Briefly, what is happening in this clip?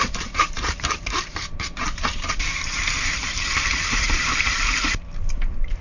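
Raw oysters rubbed by hand with coarse salt in a plastic colander, a rapid wet crackling and squelching.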